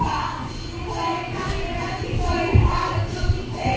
Karaoke upstairs 1
People singing karaoke in another room, while you lay downstairs.
people-in-another-room, ambiance, voices, ambience, ambient, noise, field-recording